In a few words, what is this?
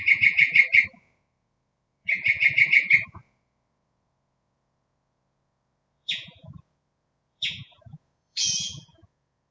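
bird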